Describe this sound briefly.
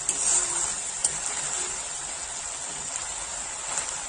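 Onions and spice paste sizzling in hot mustard oil in a wok, a steady hiss.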